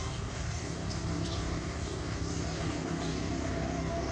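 A steady low engine drone, with short high chirps repeating about once a second over it.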